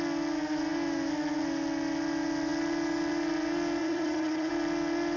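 FPV quadcopter's electric motors and propellers whining loudly and steadily, picked up by the onboard camera, the pitch wavering slightly as the throttle shifts.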